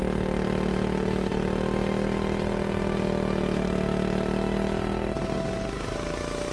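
Royal Enfield Bullet's single-cylinder engine held at high, steady revs while the rear tyre spins in a burnout. The pitch shifts and the level eases slightly about five seconds in.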